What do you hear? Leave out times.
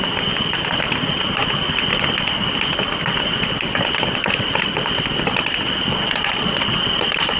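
Wood fire crackling.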